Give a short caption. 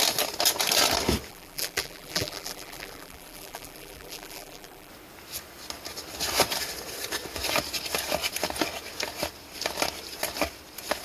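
A foil hockey card pack wrapper being torn open by gloved hands.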